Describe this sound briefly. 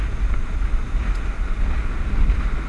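Wind buffeting the microphone of a helmet-mounted action camera on a moving bicycle.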